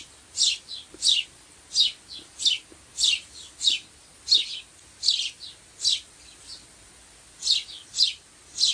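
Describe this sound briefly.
Sparrow chirping.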